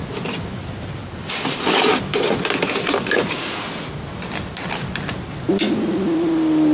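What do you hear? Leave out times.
Small steel screwdriver bits clicking and rattling against a plastic bit case and the screwdriver's bit holder as they are taken out and fitted, with light plastic knocks.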